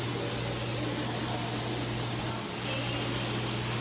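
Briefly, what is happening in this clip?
Steady low drone of a car on the road, running evenly with no sudden events.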